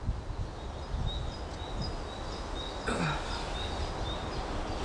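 Strong wind buffeting the microphone in uneven gusts, with a bird faintly repeating a short high call in the background.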